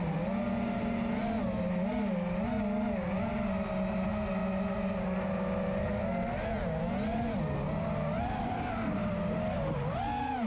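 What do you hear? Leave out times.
The four 2306 2500kv brushless motors and props of a 5-inch FPV freestyle quadcopter on 4S, heard up close from on board, whining steadily under moderate cruise throttle.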